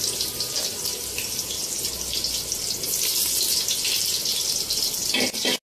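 Chopped onions sizzling and crackling steadily in hot oil in a large aluminium pot. Near the end a spoon goes into the pot with a brief louder clatter, and the sound cuts off suddenly just before the end.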